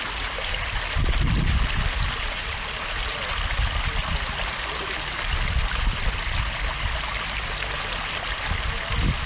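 Water churning and rushing steadily where it wells up from an inlet into a concrete pond. Low rumbles come through about a second in, again around six seconds, and near the end.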